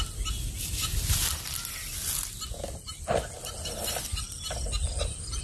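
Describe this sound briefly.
Outdoor lakeside ambience: birds calling in series of short repeated notes, with wind rumbling on the microphone and occasional handling clicks.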